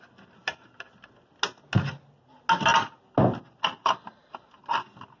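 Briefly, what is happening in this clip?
A refrigerator thermostat and its plastic housing being handled and fitted back into place: irregular clicks, taps and plastic knocks, with louder knocks now and then.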